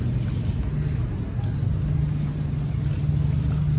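A steady low rumble, with a motor-like hum setting in about a second in.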